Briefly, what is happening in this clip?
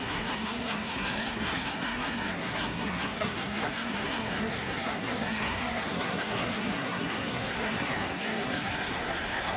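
Steam train running, with a rapid even beat and a steady hiss.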